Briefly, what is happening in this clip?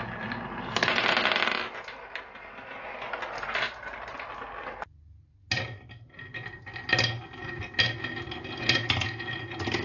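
Glass marbles rolling down a wooden wave-shaped marble-run track, rattling through the carved dips, with many sharp clicks and clacks as they knock together and drop onto a hard surface.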